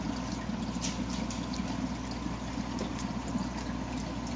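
Reef aquarium's water circulation: steady trickling, splashing water over the low hum of the tank's pumps, with a few faint ticks.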